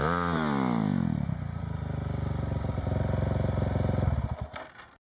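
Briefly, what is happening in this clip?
Suzuki DR-Z400SM supermoto's single-cylinder four-stroke engine through a custom twin-pipe exhaust. It is revved up and down in several quick blips.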